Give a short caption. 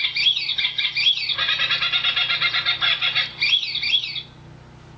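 Recorded gibbon calls played through a sound book's small speaker.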